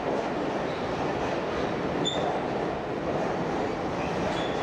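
Circus train passenger cars rolling past, a steady rumble of steel wheels on rail. Brief high-pitched wheel squeaks come about two seconds in and again near the end.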